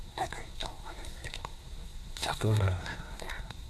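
A man whispering into another man's ear, very faint, followed near the end by a short, low murmured voice.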